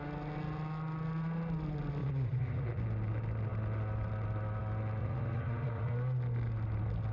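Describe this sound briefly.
Two-stroke racing kart engine heard from onboard, running hard at high revs: its pitch climbs steadily along each straight and drops sharply as the driver lifts for a corner, several times over.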